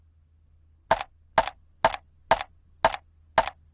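Cleaver chopping down onto a wooden cutting board: six sharp chops about half a second apart, starting about a second in.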